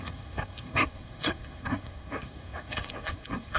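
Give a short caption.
Small screwdriver prying at the snap-fit seam of an I-O DATA external hard drive's plastic case: faint, scattered clicks and scrapes of metal on plastic.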